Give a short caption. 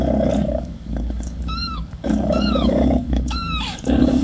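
British Shorthair mother cat purring steadily.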